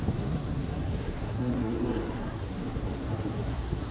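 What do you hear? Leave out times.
Wind buffeting the microphone in a steady low rumble, the loudest sound.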